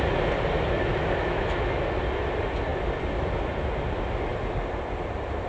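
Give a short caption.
BNSF freight train rolling away into the distance, its running noise fading steadily.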